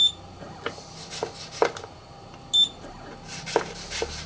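Anycubic Photon S touchscreen beeping twice as buttons are pressed, short high beeps about two and a half seconds apart. Between them come soft knocks and paper rustles from handling the levelling paper under the build plate.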